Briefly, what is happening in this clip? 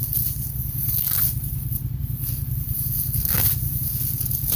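Green-handled grass shears snipping through tall grass in many quick, repeated cuts.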